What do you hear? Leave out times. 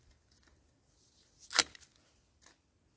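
Long-handled loppers snipping off the protruding ends of willow rods: a series of sharp crunching snaps at irregular intervals.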